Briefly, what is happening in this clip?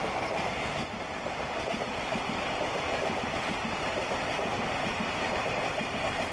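Electric-hauled container freight train running past close by, wheels clattering over the rail joints with some wheel squeal.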